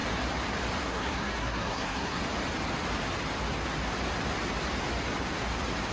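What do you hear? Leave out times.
A small urban stream in flood after heavy rain, its muddy water rushing high and fast. It makes a loud, steady, unbroken rush.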